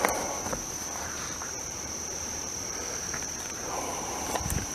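A steady, high-pitched trill of night insects, with a few faint clicks.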